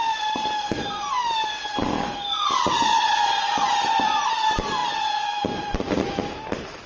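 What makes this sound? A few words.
firework cake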